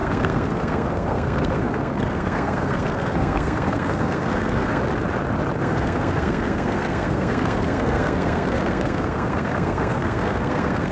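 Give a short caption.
Steady rush of wind and road noise on the camera's microphone from riding a motorcycle at speed, with no clear engine note standing out.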